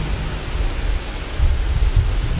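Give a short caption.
Low rumbling noise from a lectern microphone being handled at close range.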